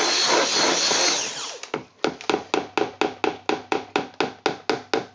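Stick blender running in soap batter, cutting off a little under two seconds in. It is followed by a quick run of sharp clicks, about four a second, for some three seconds.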